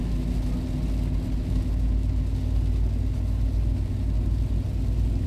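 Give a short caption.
Inside the cabin of a Toyota Kijang LGX cruising on a highway in heavy rain: a steady engine and road drone with a low hum under an even hiss of rain and spray.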